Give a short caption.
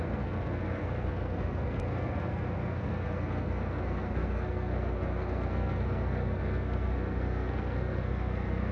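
Jabiru light aircraft's piston engine and propeller droning steadily, heard from inside the cockpit.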